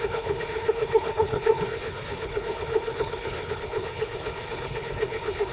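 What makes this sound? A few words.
lathe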